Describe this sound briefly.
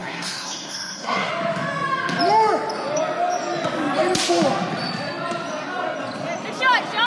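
Sneakers squeaking on a hardwood gym floor as players run and cut.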